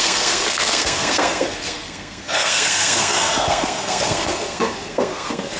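A person sitting down at a table: clothes rustling and small knocks, with a longer rustle or scrape about two and a half seconds in that lasts just over a second.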